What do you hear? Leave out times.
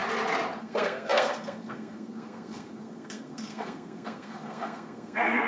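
A few light knocks and clicks.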